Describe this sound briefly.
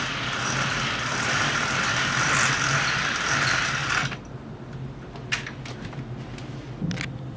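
Beaded chain of a roller blind being pulled, rattling fast through the blind's clutch.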